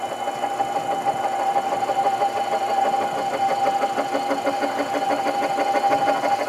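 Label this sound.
metal lathe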